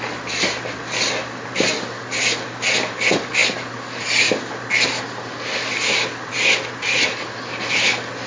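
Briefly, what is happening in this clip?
Hand mixing shaggy pizza dough in a plastic bowl.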